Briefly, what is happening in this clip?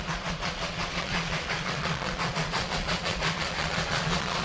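Two NA class narrow-gauge steam locomotives double-heading a train, their rapid exhaust beats growing steadily louder as they approach and draw near.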